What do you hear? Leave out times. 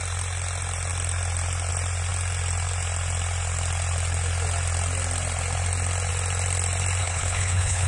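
Case JX55 tractor's diesel engine running steadily under load, pulling a rotary tiller through the soil.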